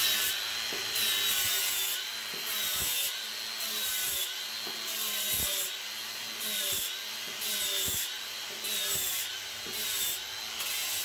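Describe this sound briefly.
Cordless angle grinder with an 80-grit sanding disc sanding an ash bowl.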